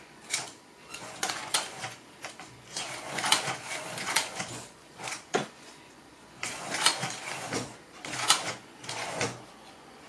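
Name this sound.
sewing machine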